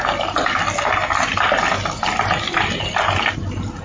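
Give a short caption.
Breaded chicken cutlet deep-frying in hot oil: a steady sizzle full of small pops and crackles.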